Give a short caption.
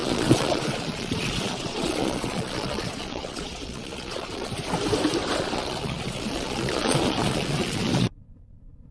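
Wind and choppy lake waves lapping in irregular swells, with wind buffeting the microphone.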